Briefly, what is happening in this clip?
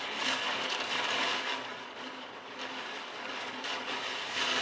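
Heavy wind-driven rain of a thunderstorm pouring onto roof tiles, a dense steady hiss that swells and eases several times with the gusts.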